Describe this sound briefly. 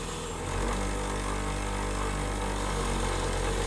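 Bench grinder running with a metal part held by hand against the wheel: a steady grinding hiss over the motor's hum.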